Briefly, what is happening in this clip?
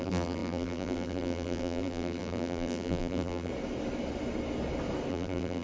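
KA Bengawan passenger train running along the track, heard from its rear car: a steady rumble of wheels on rails.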